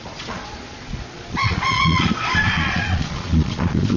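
A rooster crowing once, a call of about a second and a half starting a little before halfway, over low rumbling wind noise on the microphone.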